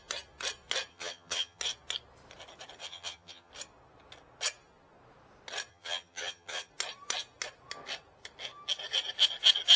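Steel hand file rasping back and forth across a new brake pad, about three strokes a second. The strokes stop for a few seconds in the middle, then resume and grow louder near the end. The pad is being filed down so that it will fit in the caliper.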